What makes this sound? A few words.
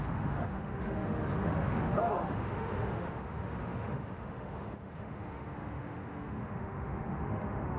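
wind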